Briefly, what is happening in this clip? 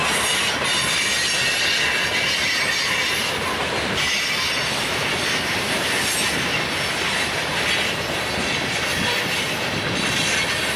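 Freight cars of a long manifest train rolling steadily past: a continuous rumble and clatter of steel wheels on rail.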